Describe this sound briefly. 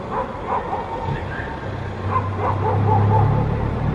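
Dogs barking in short, repeated bursts.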